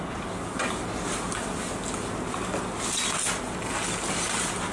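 Food being handled and eaten at a table: scattered short clicks and crackles over a quiet background, with the loudest cluster about three seconds in.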